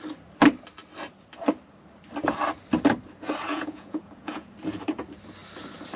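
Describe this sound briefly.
Plastic interior trim panel of a Jeep Wrangler JL's rear cargo area being pried and pulled by hand, giving an irregular run of sharp clicks, knocks and rubbing scrapes as its retaining clips work loose.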